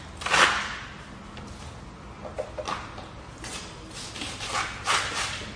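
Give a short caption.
Hand trigger spray bottle squirting slip solution in many quick, irregular squirts, mixed with the crinkle of plastic protection film being peeled back and handled.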